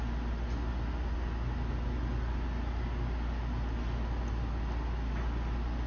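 Steady low hum and rumbling background noise, even throughout, with a few faint brief clicks.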